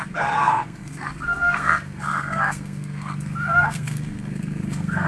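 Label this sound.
goose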